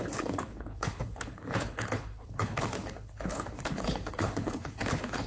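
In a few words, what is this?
bar clamp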